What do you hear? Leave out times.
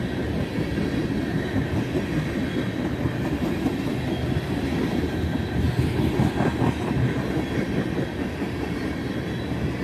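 Railroad tank cars rolling past close by: a steady rumble of steel wheels on the rails with a rapid clickety-clack over the rail joints.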